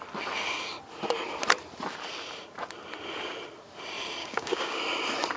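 A person breathing hard close to the microphone, several long breaths in and out, with a few sharp clicks and knocks of loose rock underfoot; the loudest click comes about one and a half seconds in.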